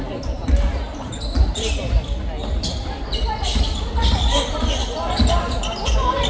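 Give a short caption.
Basketball game on a wooden court in a large sports hall: the ball bouncing in irregular thumps amid people's voices, all echoing through the hall.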